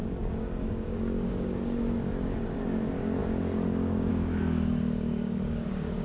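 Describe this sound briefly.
Street traffic: a motor vehicle's engine passes close by.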